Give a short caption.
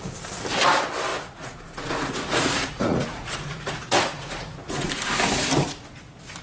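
Cardboard rustling and scraping with occasional knocks as boxes are handled and shifted inside a large cardboard shipping carton.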